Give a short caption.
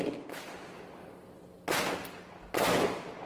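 Smith & Wesson Governor revolver firing Hornady Critical Defense .410 shotshells: four loud shots in two pairs.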